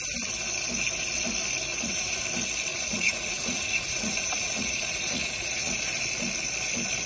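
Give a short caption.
DeLonghi PrimaDonna Elite coffee machine frothing milk and dispensing it through its milk carafe spout.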